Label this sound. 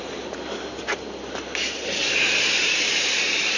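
pressure washer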